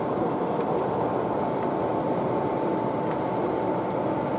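Sound-fitted model diesel locomotives of the BR Class 40 type running: a steady engine drone with a thin, steady whistle above it.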